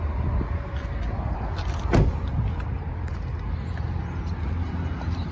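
A single sharp slam about two seconds in: the 2020 Chevrolet Silverado crew cab's driver door being shut, over a steady low rumble.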